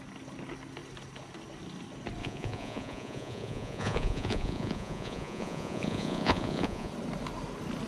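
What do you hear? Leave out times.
1:24 scale electric model tram running on 45 mm gauge garden track, its motor and gearbox whine and wheel clatter growing louder as it approaches and passes close by.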